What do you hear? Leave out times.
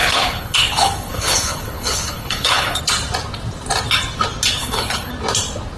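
Metal spoon and fork clinking and scraping on a ceramic plate of rice noodles and water spinach, with chewing sounds in between, in irregular bursts.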